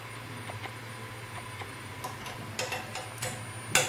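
Small clicks and taps of plastic and metal parts being handled as an electric scooter's rear foot-brake fender is fitted, with a sharp click at the start, a few clicks a little before the end and the loudest about four seconds in.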